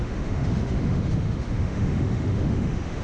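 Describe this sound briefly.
Surf washing onto a pebble-and-sand beach, with gusting wind on the microphone.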